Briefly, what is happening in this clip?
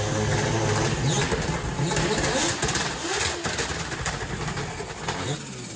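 Drift car engines revving, their pitch rising and falling.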